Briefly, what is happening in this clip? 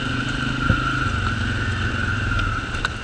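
Can-Am Outlander 400 ATV's single-cylinder engine running steadily as it rides a rough track.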